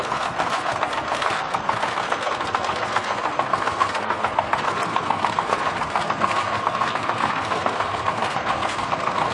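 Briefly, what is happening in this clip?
Concrete mixer drum turning with a loud, continuous rattling clatter.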